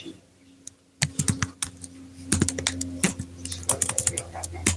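Typing on a computer keyboard: irregular key clicks starting a little over half a second in, with a low hum underneath.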